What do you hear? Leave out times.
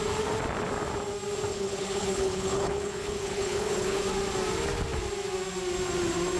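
Brushless motors and propellers of a hexacopter running in flight, heard close up from a camera on the frame. It is a steady, buzzing whine whose pitch wavers slightly with throttle, with occasional short rushes of air noise.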